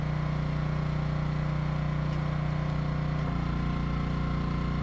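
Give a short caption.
Small gas engine of a 27-ton hydraulic log splitter running steadily.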